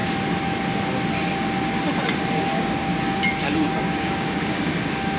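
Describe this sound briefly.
Steady cabin roar of an airliner in flight, with a faint steady whine running through it and a few light clinks.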